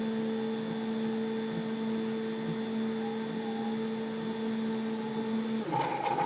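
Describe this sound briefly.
Stepper motors of a DIY CNC laser cutter's gantry whining steadily as the laser head moves slowly along the cut in 5 mm foamboard.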